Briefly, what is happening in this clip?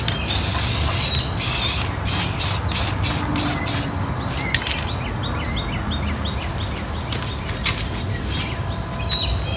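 Aerosol spray-paint can hissing in many short bursts.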